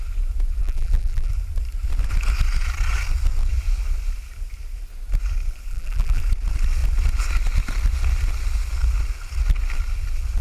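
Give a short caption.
Wind rumbling over a GoPro's microphone as a skier runs downhill, with skis hissing and scraping on packed snow.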